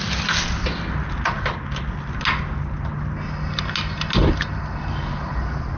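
Sharp clicks of a long-reach utility lighter and the burner knobs of a propane camp stove as the burners are lit, a handful of separate clicks with a dull thump about four and a half seconds in.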